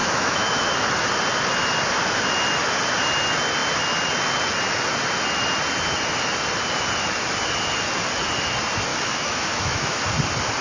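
Floodwater of a swollen river pouring over a weir and churning through submerged railings, a steady rush of white water. A faint thin high tone steps back and forth between two close pitches behind it.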